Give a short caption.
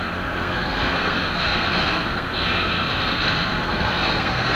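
Steady wind and road noise from a vehicle driving at speed along a paved road, with a faint low hum underneath.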